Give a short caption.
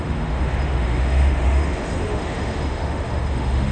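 Steady low rumble of city traffic around a park.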